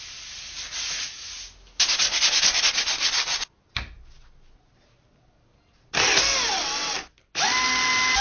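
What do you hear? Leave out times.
Sandpaper scrubbing over a wooden panel in several short takes, with abrupt gaps between them.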